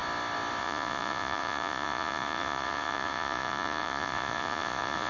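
Heat pump outdoor unit's compressor running with a steady hum, its condenser fan stopped. The unit is in defrost mode, running in air-conditioning mode to warm the coil and melt off the frost.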